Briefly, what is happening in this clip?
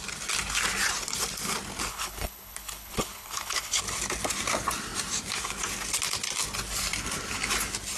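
Paper being handled: intermittent rustling and crinkling with scattered small taps and clicks, as journal pages and craft materials are moved and pressed.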